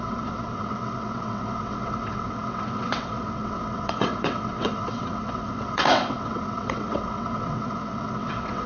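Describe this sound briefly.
Plastic Blu-ray case clicking and snapping as discs are pressed onto the hubs and the case is snapped shut. A few small clicks come first.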